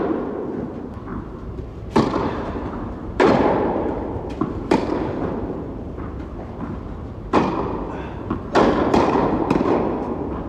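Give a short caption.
Tennis balls struck by rackets and bouncing on the court in a baseline rally.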